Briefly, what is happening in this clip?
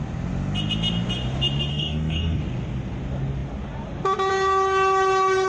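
Tractor engines running loudly as a convoy of tractors drives past, with short horn toots along the way.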